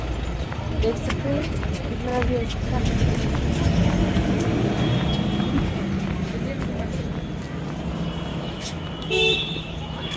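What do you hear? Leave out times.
Busy outdoor street ambience: indistinct voices of passers-by and vehicle noise.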